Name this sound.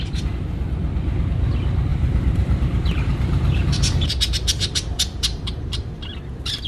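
budgerigar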